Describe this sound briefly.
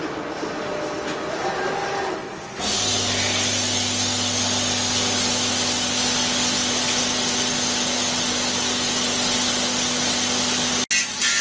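Hauser S50L-CNC jig grinder grinding a bore in a steel workpiece: a steady, loud hiss with a thin high whine above it and a low hum in the first part.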